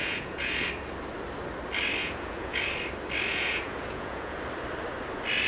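Spotted nutcracker giving its grating, rasping call: six short harsh calls, two near the start, three close together in the middle and one near the end.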